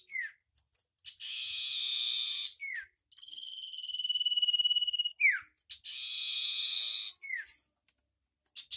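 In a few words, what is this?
common iora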